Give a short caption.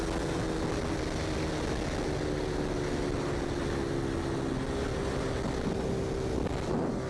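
Yamaha R15M's 155 cc single-cylinder engine running at speed on the road, its pitch climbing slowly and dipping several times as the revs change, over steady wind rush.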